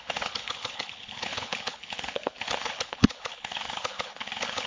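Airsoft guns firing in rapid bursts, a fast crackle of shots with one louder crack about three seconds in.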